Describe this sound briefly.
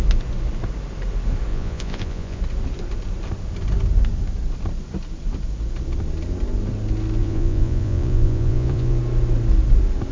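Steady low rumble of a car driving on a wet road, heard from inside the cabin.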